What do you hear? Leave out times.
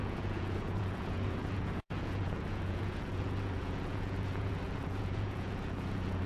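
Steady hiss and low hum of an old film soundtrack.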